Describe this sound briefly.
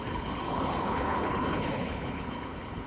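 A vehicle passes on the road.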